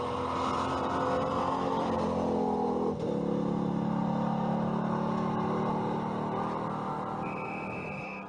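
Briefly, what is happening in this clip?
Rally cars driving at speed on a gravel stage, engines revving up and down through the gears as they approach and pass.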